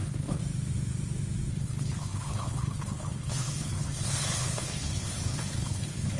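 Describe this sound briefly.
Food cooking in a pot over a camp stove, with spells of stirring and scraping over a steady sizzle.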